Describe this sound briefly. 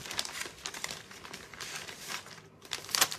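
Plastic zipper storage bag crinkling in irregular bursts as hands rummage through it.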